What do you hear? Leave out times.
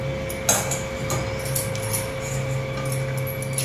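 A steady low hum with a faint steady tone under it, and a few faint ticks and light crackles from a stuffed flatbread dry-roasting on a non-stick tava over a low gas flame.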